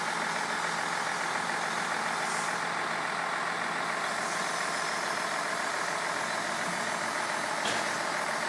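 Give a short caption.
Heavy machinery engine on a building site running steadily, an unbroken drone with a constant low hum.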